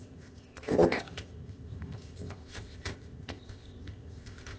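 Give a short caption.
Small scattered clicks and scrapes of a screwdriver working at the lower end of a rear shock absorber, freeing whatever is attached to it.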